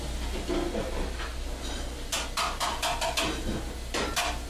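Busy commercial kitchen line: a steady hiss over a low hum, with a quick run of sharp metal clanks of cookware a little past halfway and two more near the end.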